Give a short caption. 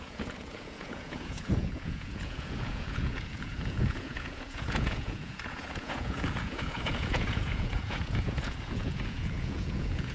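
Mountain bike riding down a dirt singletrack: wind rumbling on the camera microphone over the noise of the tyres on loose dirt, with sharp knocks and rattles from the bike over bumps now and then.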